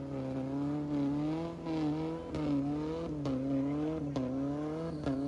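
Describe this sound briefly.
Off-road 4x4's engine revving hard.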